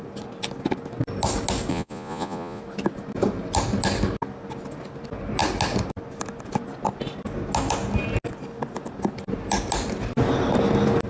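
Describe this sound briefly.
Precision Torx screwdriver clicking against tiny screws and the metal shield plate of a phone's logic board as the screws are driven in: irregular sharp ticks, often in close pairs, over a faint steady hum.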